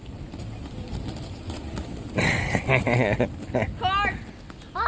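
Rumble of quad roller skate wheels rolling over rough asphalt, with girls' voices calling out in short bursts in the second half, one of them a high rising and falling call.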